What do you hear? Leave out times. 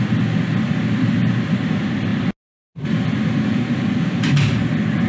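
Steady low rumbling background noise with no speech.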